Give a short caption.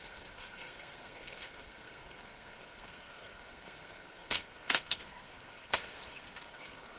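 Sharp, irregular snaps and clicks from a small twig fire being tended by hand, about ten loud ones scattered over a faint steady outdoor hiss.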